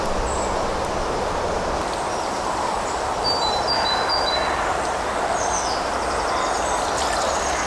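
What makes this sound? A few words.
stream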